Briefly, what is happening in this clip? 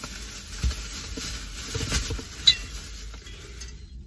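Crinkly rustling of a shopping bag as items are dug out of it, with a few soft knocks of things being handled.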